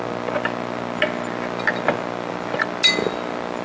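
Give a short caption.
Scattered light clicks and clinks of a screwdriver and loose metal parts against an X-ray tube housing as the tube is levered loose.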